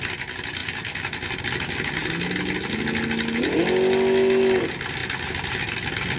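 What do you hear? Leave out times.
A 1972 Ford Torino's 466-cubic-inch big-block Ford V8 idling.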